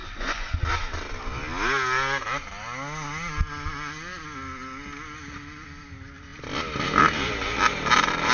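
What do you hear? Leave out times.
KTM 250 SX-F four-stroke single-cylinder motocross engine.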